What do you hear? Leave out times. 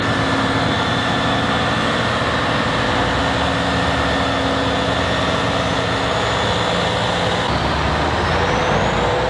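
Heavy offroad trial truck's diesel engine running hard under load.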